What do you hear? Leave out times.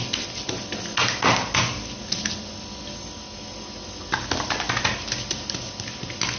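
Hands pressing and spreading msemen dough flat on a hard countertop: light taps and clicks of fingers on the surface, coming in several scattered clusters.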